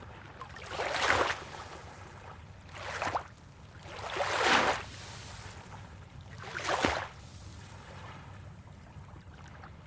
Southampton, NY, USA - Shoreline of the Bay
Recording of the beach shore at Elizabeth Morton Park.